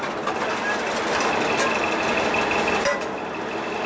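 Metal pans and lids clattering as they are washed and stacked at a stainless steel sink, with one sharp clank about three seconds in, over a steady mechanical hum.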